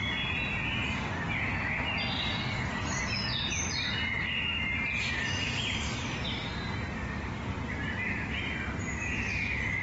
Stadtwald, Essen, Deutschland - essen, amselstrasse, early morning bird scape
Frühmorgens auf einem Balkon. Die Klänge der erwachenden Vögel und im Hintergrund der Klang der naheliegenden Autobahn. Ausschnitt einer längeren Aufnahme freundlicherweise für das Projekt Stadtklang//:: Hörorte zur Verfügung gestellt von Hendrik K.G. Sigl
On a balcony of a private house in the early morning. The sounds oof the awakening birds and the traffic from the nearby highway.
Projekt - Stadtklang//: Hörorte - topographic field recordings and social ambiences